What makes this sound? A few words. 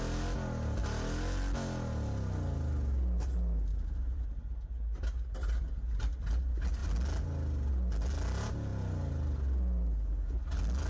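truck engine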